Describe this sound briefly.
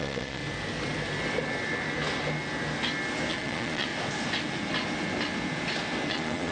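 Single-shaft shredder running loaded with PE aluminized film: a loud, steady industrial drone with a low hum and a thin, steady high whine.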